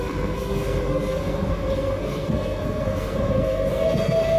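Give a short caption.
SMRT C151A electric train heard from inside the car, its traction motors whining with a slowly rising pitch as it picks up speed, over steady running noise. A few soft knocks come through from the running gear.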